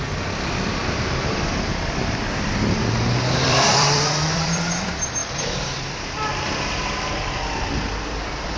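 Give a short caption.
City street traffic: cars and vans driving past close by, one after another.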